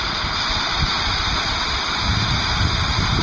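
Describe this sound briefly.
Gas torch flame running with a steady rush, heating the saw-blade steel back up to the non-magnetic temperature for hardening before the oil quench.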